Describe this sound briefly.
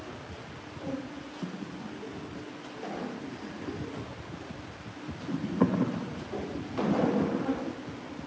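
Handling noise from a microphone on its stand being adjusted: irregular bumps and rustles.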